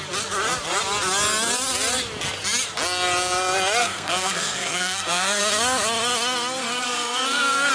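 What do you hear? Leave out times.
Several 1/5-scale RC race trucks' small two-stroke gas engines revving at once, overlapping pitches constantly rising and dropping as the trucks accelerate and brake.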